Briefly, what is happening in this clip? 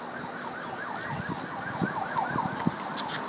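Footsteps on a paved path.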